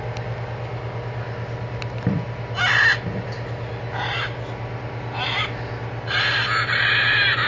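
Wild Republic Audubon plush macaws' built-in sound chips playing recorded macaw squawks as the toys are squeezed: three short harsh calls, then a longer run of squawks from about six seconds in.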